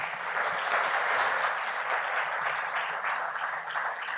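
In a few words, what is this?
audience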